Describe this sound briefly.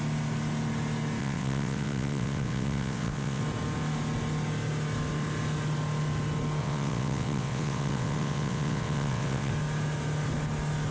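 Speedboat engine running loudly and steadily at a constant pitch under way, with a steady rushing noise over it.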